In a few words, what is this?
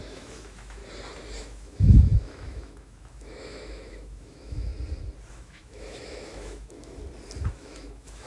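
phone handling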